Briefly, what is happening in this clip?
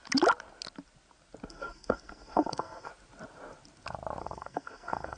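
Muffled underwater sound from a submerged camera: water rushing and sloshing against the housing, with scattered clicks and knocks.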